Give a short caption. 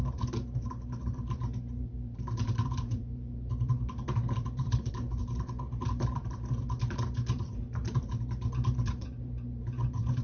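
Typing on a computer keyboard: runs of rapid keystrokes broken by short pauses, over a steady low hum.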